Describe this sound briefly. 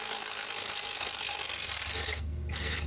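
Cordless impact wrench on the flywheel bolts.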